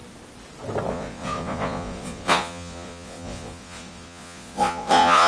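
A vinegar bottle being handled and opened with a few small clicks and one sharp click, then vinegar glugging out of it in a loud run of quick pulses near the end, poured into a pot of water for boiling jar lids.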